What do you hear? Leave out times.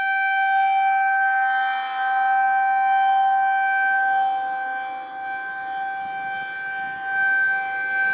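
Federal Signal 2001-SRNB rotating siren sounding its steady single-tone alert at about 776 Hz, the volume swelling and dipping as the horn turns.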